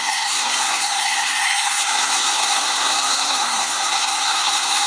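Electric motor and drivetrain of a UDI 1601 Breaker 1/16 RC drift truck whirring at steady throttle, its wheels spinning freely off the ground. It starts suddenly and holds at one even pitch.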